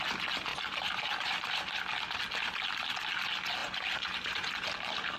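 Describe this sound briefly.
Wire whisk beating an oil-based seasoning mix in a ceramic bowl.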